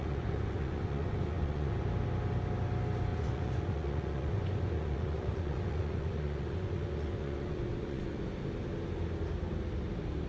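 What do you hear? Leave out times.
Mercedes-Benz Citaro city bus running, heard from inside the passenger cabin near the rear-mounted diesel engine: a steady low engine hum with road and cabin noise.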